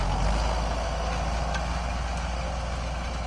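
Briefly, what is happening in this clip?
Ford farm tractor's diesel engine running steadily under load while pulling a Monosem precision planter.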